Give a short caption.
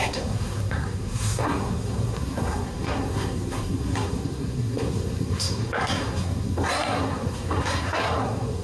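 Footsteps on a rubble-strewn tunnel floor, with irregular knocks, scrapes and clinks of carried gear and low murmured voices.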